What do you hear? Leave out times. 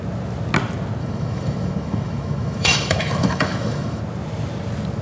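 Five separate sharp clinks and knocks of kitchen utensils against dishes as food is served.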